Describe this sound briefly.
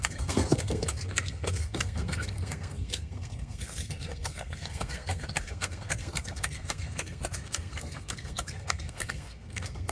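Golden snub-nosed monkey chewing mandarin orange segments close to the microphone: many rapid wet smacks and clicks over a low steady rumble.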